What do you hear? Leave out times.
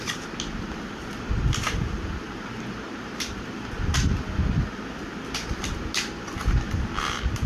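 Cardboard packaging being handled and opened by hand: scattered light clicks and rustles with a few dull thumps.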